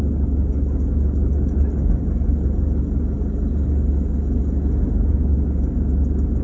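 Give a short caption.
Steady low rumble inside a stopped car's cabin, unchanging throughout.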